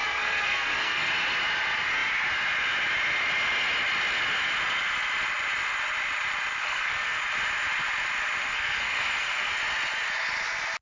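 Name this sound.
angle grinder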